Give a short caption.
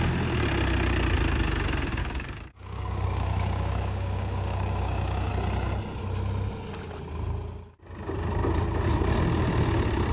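Swaraj 843 XM tractor's diesel engine running steadily as it sits stuck in deep mud.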